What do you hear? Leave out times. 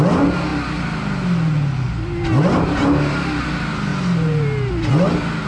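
Supercharged 6.2-litre Hemi V8 of a Dodge Challenger SRT Hellcat idling.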